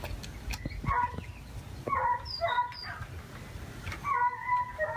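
An animal's short yelping calls, coming in three quick runs of a few calls each. A few faint high bird chirps sound above them.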